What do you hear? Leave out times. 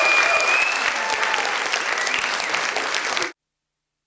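Audience applauding, with a few voices calling out over the clapping.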